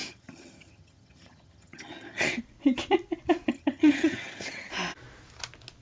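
Stifled, breathy laughter: a few short puffs, then a quick run of giggles from about two and a half seconds in.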